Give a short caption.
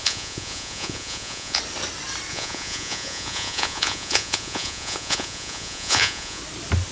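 A pocket knife slitting a cardboard box open, with small clicks and scrapes as the box is handled.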